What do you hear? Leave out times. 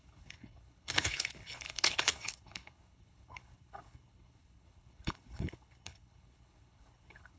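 Cat chewing and eating a snack of chopped carrot and shiitake with bonito flakes from a ceramic plate: faint, irregular crunching, licking and clicks against the plate.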